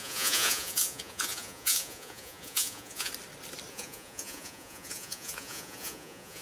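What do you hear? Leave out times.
Dry sticks and leaf litter crackling and snapping as sticks are laid between hearth stones.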